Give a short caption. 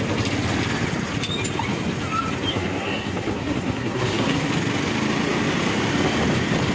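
Steady engine and road noise of a moving vehicle, heard from on board as it drives along.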